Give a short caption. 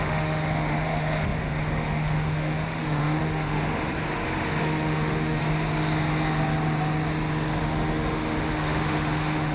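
Dodge Ram's Cummins diesel engine held at steady high revs under heavy load while pulling a 7,500 lb weight-transfer sled. The pitch stays almost constant.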